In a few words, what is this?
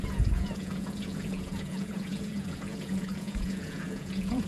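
cast net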